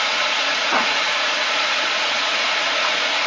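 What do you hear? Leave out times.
Grizzly metal lathe's spindle running steadily at about 315 rpm with no cut being taken, a steady whir with a hiss from the motor and gearing.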